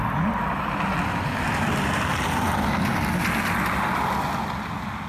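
A passing vehicle's tyre and road noise, swelling to a peak about two to three seconds in and then fading.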